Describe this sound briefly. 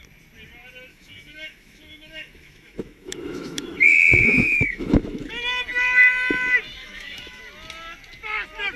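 Start whistle for a cyclocross race.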